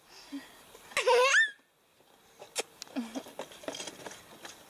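A toddler girl's high-pitched laughing squeal, under a second long, a little over a second in, its pitch rising at the end. Soft clicks and rustles follow.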